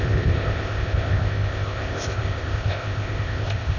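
A steady low rumble of kitchen background noise, with a few faint light clicks and scrapes of a metal spoon scooping miso from a plastic tub in the middle of the stretch.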